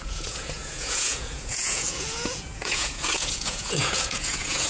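A knife blade and metal tongs scraping and digging in gritty potting soil around a cactus in a plastic planter: two short rasps about one and two seconds in, then a few light clicks.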